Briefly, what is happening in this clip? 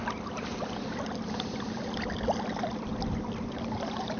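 Small inflatable boat under way: a steady motor hum over water splashing and wind noise.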